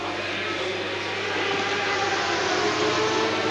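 Racing sidecar outfits with Suzuki 1200cc engines running hard, heard as a steady layered engine drone. It grows gradually louder and rises a little in pitch toward the end as the outfits come closer.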